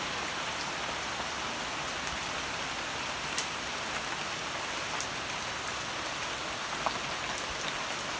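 Steady rain falling on garden foliage and paving, an even hiss with a few louder drops ticking now and then.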